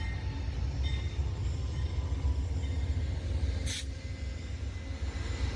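Amtrak Coast Starlight passenger train passing at close range: the GE Genesis P42DC diesel locomotives give a loud, steady low rumble, with wheel and rail noise. There is a brief sharp burst of noise about three and a half seconds in.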